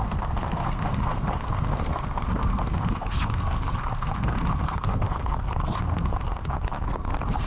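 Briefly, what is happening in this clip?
Horses' hooves clip-clopping rapidly on a paved road, heard from the saddle over a steady low rumble. A few short hisses stand out along the way.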